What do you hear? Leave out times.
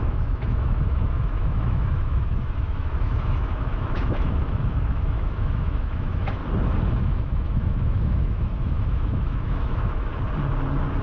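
Wind buffeting the microphone of a helmet-mounted GoPro while cycling along a road, a steady low rumble that does not let up.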